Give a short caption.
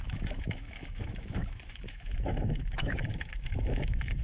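Underwater camera audio from a freediver swimming along a rocky reef: muffled water noise and low rumble, with irregular knocks and clicks from the camera and its housing being handled.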